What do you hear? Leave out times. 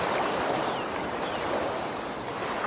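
Sea waves washing in, a steady rushing hiss that slowly gets quieter.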